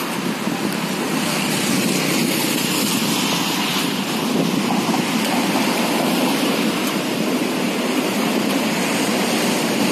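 Steady outdoor rushing noise with no distinct events: wind on the microphone mixed with road traffic.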